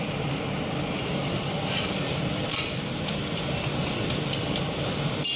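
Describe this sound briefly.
Aloo paratha frying in ghee on a tawa, a steady sizzle.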